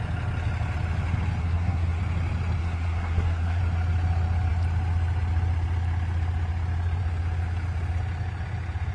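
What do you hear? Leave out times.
Heavy truck engine running steadily under load as it tows a house on a trailer slowly along the road, a continuous low drone.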